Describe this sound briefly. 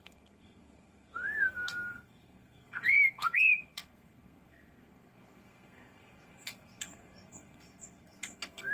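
Caged kaso-kaso songbird whistling.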